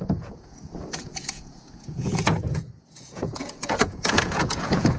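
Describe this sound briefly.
Irregular knocks and thumps against a plastic boat's hull and deck as a landing net holding a large northern pike is handled on board.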